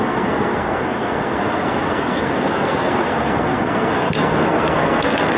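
Steady rumble of a train approaching on the Underground tracks, not yet in sight, growing slightly louder. One sharp click about four seconds in, with a low hum starting at the same moment, and a quick cluster of clicks about a second later.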